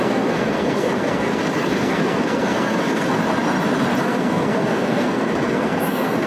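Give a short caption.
Mixed freight train of tank cars, flatcars and covered hoppers rolling past close by: steady, loud noise of steel wheels running on the rails.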